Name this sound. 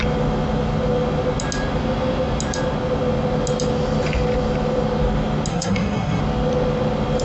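computer mouse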